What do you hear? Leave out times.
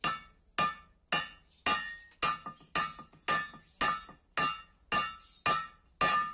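Hand hammer forging red-hot steel on an anvil to draw out a sickle blade.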